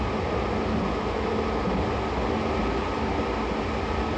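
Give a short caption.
Running sound inside a Seibu 2000 series field-chopper electric train car: a steady rumble of wheels on rail under a level gear and motor whine, with the car at a constant speed.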